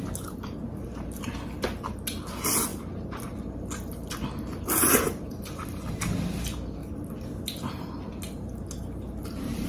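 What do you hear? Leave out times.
A person eating Korean thin noodles (janchi guksu) with chopsticks and a soup spoon: soft, close chewing and small mouth clicks throughout.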